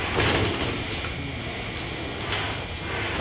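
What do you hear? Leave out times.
Four-metre biped humanoid robot side-stepping.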